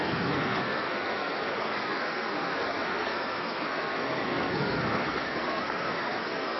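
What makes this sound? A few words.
river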